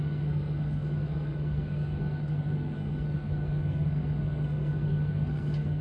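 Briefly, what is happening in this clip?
Jet engines of a Ryanair Boeing 737 at takeoff thrust, heard inside the cabin during the takeoff roll and lift-off: a steady loud drone with a strong low hum. There are a few short rattles from the cabin.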